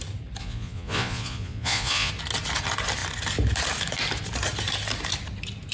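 Cardboard toy box and plastic packaging handled as a small diecast toy truck is slid out: scattered light clicks, taps and scrapes.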